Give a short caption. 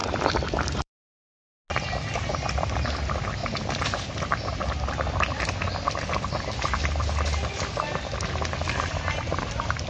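Whole tilapia simmering in sauce in a wok over a wood fire.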